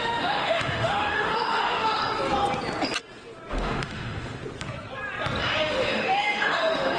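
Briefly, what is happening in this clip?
Basketball game sounds in a large gym: the ball bouncing on the hardwood court amid spectators' and players' voices, echoing in the hall.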